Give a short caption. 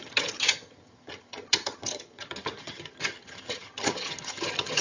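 Small screwdriver turning out the screws of a Landis+Gyr electric meter's plastic faceplate: irregular clicks and light scrapes of metal on plastic, in spells with short pauses.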